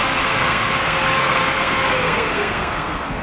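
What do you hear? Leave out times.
Diesel engine of a large intercity coach revving as the bus manoeuvres. Over a steady low rumble.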